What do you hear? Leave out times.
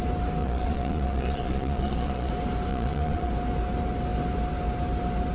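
Interior of a moving city bus: a loud, steady low engine and road rumble, with a steady high tone running over it.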